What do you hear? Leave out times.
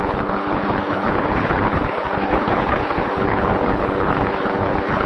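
Onboard sound of a radio-controlled ASW28 scale model glider's nose motor and propeller running steadily in flight: a steady droning tone under heavy wind rush and buffeting on the onboard microphone.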